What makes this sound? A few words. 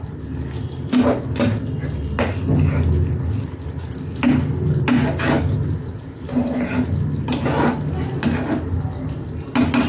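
simmering curry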